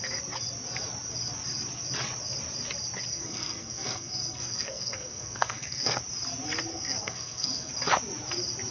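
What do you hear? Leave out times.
Crickets calling in a steady high chorus, one of them in fast, even pulses, with scattered clicks and knocks from handling close by.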